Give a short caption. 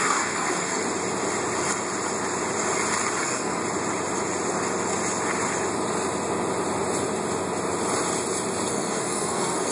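Steady, unbroken rushing noise from a burning propane tank fire prop and the hose streams being played onto it.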